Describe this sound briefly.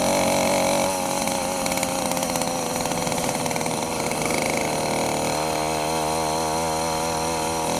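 A homebuilt motorized bicycle's 60cc two-stroke engine runs under way, its pitch rising and falling with the throttle.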